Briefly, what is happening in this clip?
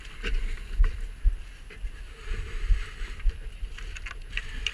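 Steady rush of whitewater from a rapid, with scattered knocks and low thumps from a plastic kayak being carried and set down over rocks.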